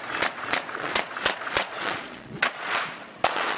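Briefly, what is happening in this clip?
Shotgun shots on a practical shooting stage.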